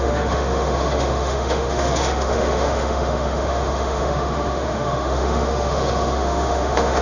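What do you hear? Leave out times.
Diesel engine of an excavator running, its low drone easing and picking up again, over the crunching and cracking of a building being torn down.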